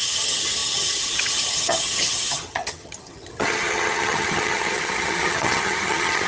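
Kidney beans in chilli sauce spooned from a tin into a slow cooker, then the thick chilli stirred with a wooden spoon, with a few light knocks of the spoon.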